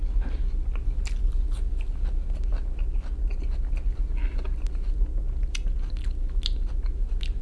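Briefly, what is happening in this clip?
A person chewing and biting into a meal of fried capelin, potatoes and Korean-style carrot close to the microphone, with soft crunches and many small clicks.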